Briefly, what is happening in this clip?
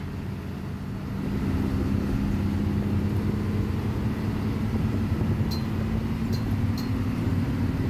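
Diesel engine of a Hino AK bus running under way, heard from the driver's cab.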